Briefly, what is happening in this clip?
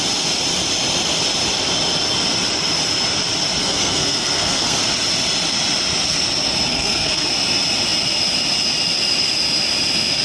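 Panavia Tornado's twin RB199 turbofans running at taxi power as the jet rolls slowly past: a steady high-pitched whine over a broad rushing jet noise.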